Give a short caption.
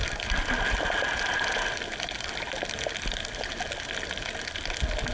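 Underwater sound of sea water picked up by a camera held below the surface.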